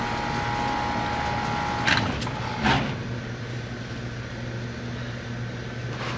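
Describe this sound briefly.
Old 1994 ICP (Heil) outdoor air-conditioning unit running with a steady hum and a few knocks.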